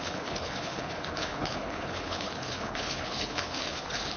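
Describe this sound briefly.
Plastic bubble-wrap packaging being handled and pulled open, crinkling and crackling in many small clicks throughout.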